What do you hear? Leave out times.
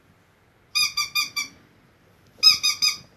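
Rubber chicken squeaky dog toy squeezed in quick bursts: five runs of four or five short squeaks, all at the same high pitch, with pauses between them.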